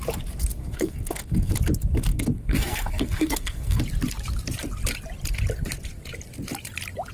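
River water splashing and dripping in irregular small strokes as a spear is handled at the surface, over a low rumble.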